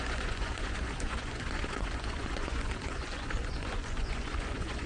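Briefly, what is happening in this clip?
Steady rain falling.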